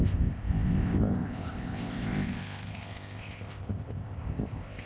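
Go-kart's Honda GX200 single-cylinder four-stroke engine running at speed as the kart drives past, strongest for the first three seconds or so and then weaker as it moves away.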